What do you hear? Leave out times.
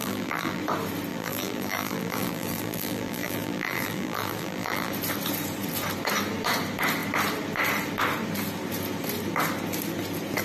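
Stone pestle (ulekan) grinding spice paste in a stone mortar (cobek), with irregular scraping strokes and sharp clicks of stone on stone, a few of them ringing.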